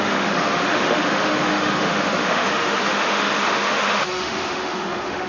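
Tipper truck engine running while it dumps its load of sand, with a rushing noise over the engine that drops away about four seconds in, leaving the engine running.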